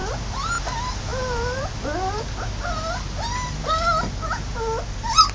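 Dog whimpering: a run of short, high whines that slide up and down in pitch, one after another, with a sharper, higher one at the very end.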